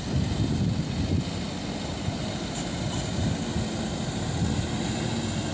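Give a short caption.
Diesel engine of a loaded light dump truck running steadily as it comes down a dusty dirt track.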